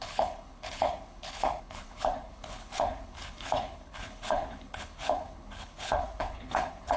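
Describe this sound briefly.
Kitchen knife chopping an onion on a wooden cutting board.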